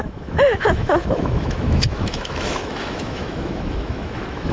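Wind buffeting the microphone over the rush of sea surf, with a single sharp tick about two seconds in.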